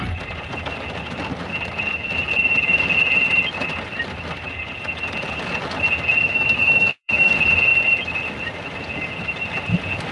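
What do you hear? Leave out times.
A steady high-pitched whistling tone, with a fainter lower tone beneath it, held almost without a break over a low rumble.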